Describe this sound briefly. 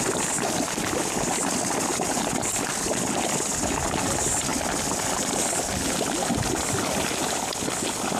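Geothermal hot pool bubbling and popping continuously as gas wells up through vents in its bed.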